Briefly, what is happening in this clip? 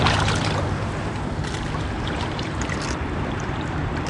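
Shallow seawater sloshing and splashing as someone wades and moves a long-handled scoop net through it, over a steady low hum.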